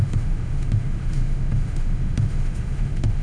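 Pen stylus tapping and scratching on a tablet surface while handwriting, heard as a series of light, irregular clicks.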